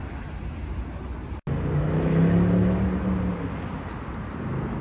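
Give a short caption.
Steady road-traffic noise.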